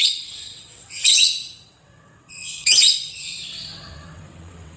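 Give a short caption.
Fischer's lovebird doing its long 'ngekek' chatter: shrill, rapid bursts of calls.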